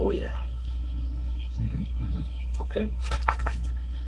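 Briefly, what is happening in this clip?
A paper instruction booklet being handled and closed.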